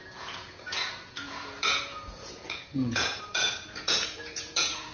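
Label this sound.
cutlery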